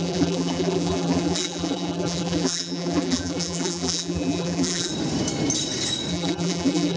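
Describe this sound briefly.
Double-headed Class 50 diesel locomotives with English Electric 16-cylinder engines working under power, a steady heavy engine drone. High squealing tones come and go over it from the wheels on the curve, with a few clicks from the rail joints.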